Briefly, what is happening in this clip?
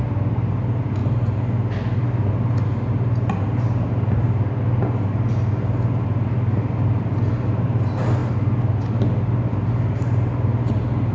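A steady low hum over a constant background noise, with a few faint clicks from a knife paring the peel off a lime over a cutting board.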